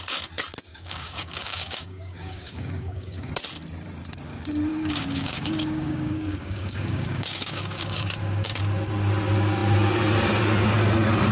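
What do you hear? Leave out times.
Philippine peso coins clinking against each other and the counter as they are counted out by hand, in quick irregular clusters of clinks with short pauses between.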